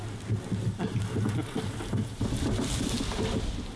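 Plastic wheelie bin, rigged as a bee catching bin with a funnel on its lid, being wheeled over rough dry ground, its wheels and body bumping and rattling irregularly.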